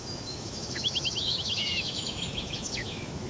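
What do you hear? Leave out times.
Several birds singing and calling: short chirps, whistled slides and quick trills, overlapping and coming and going with brief lulls.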